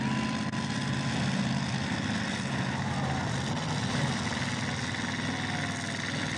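Several demolition derby cars' engines running together at a steady, idling pace.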